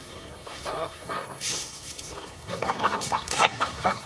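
Chickens clucking: a few scattered calls at first, then many short calls in quick succession from about two and a half seconds in.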